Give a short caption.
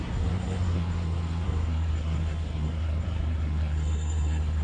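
Steady low rumble of road vehicle noise, a motor vehicle running on the road.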